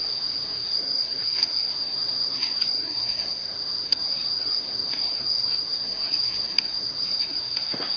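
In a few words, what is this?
fish splash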